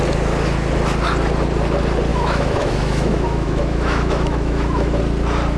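TVS Jupiter scooter's 110 cc single-cylinder engine running steadily at low speed over rough gravel, with wind and road noise over it.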